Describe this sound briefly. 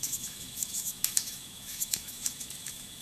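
Plastic cases of rechargeable 9-volt batteries clicking and rubbing together as they are handled, in short scattered bursts. A faint steady high-pitched whine runs underneath.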